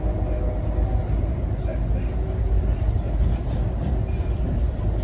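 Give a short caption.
Amtrak Southwest Chief passenger train running along the track, heard from inside the coach: a steady low rumble of wheels on rail with faint scattered clicks.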